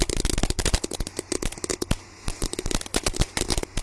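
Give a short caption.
Crackling fountain firework going off inside a plastic pipe sunk in the ground: a dense, continuous stream of sharp crackles and pops.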